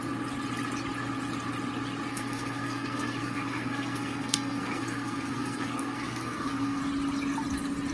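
Steady low electrical hum with a faint hiss from a running room appliance. The hum grows stronger about six seconds in, and there is a single faint click about four seconds in.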